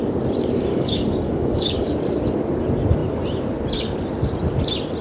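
Small birds chirping: repeated short, high chirps over a steady low rumble of outdoor background noise.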